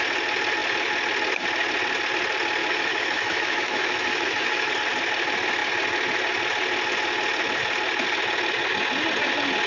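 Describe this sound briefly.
Sonalika DI-50 RX tractor's diesel engine idling steadily.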